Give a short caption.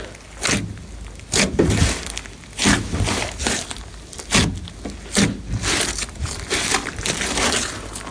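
Hands squishing, stretching and folding a large glossy slime mixed with clay and foam.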